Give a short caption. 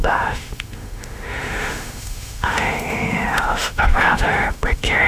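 A man whispering close to the microphone in soft breathy phrases with short pauses, and a few sharp clicks between them.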